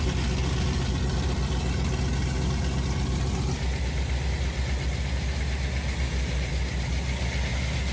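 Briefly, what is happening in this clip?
Twin MerCruiser 500 big-block V8 marine engines idling together, a loud, steady, deep rumble.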